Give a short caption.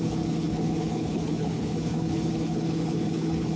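GE dishwasher running mid-cycle: a steady motor hum.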